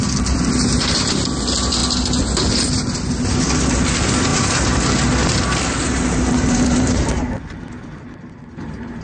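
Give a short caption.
Kubota L3901 compact tractor's three-cylinder diesel running with a Land Pride rotary cutter (brush hog) spinning behind it, shredding brush and dry leaves into mulch, with a steady low hum under the noise.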